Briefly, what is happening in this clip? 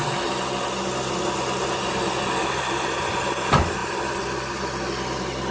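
Small 12 V DC fan of a homemade drum air cooler running with a steady hum.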